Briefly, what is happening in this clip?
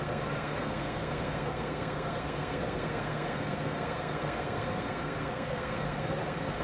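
Steady electric hum and whine with a low rumble underneath, from an ÖBB Railjet train hauled by a Class 1116 Taurus electric locomotive running slowly into the station; it holds level without rising or falling in pitch.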